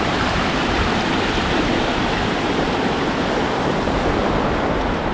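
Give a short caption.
Steady rush of water where a river meets the sea, surf and river current together, with wind rumbling on the microphone.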